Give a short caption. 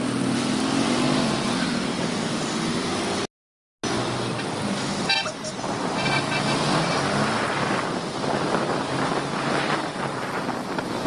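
Wind rushing over the phone's microphone with road and engine noise from a moving motorcycle, loud and steady.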